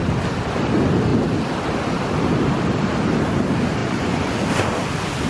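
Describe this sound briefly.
Small surf breaking and washing up a sand beach, the wash swelling and easing in slow waves, with wind buffeting the microphone.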